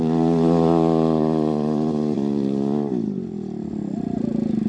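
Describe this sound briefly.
Homemade go-kart's small engine held at high revs.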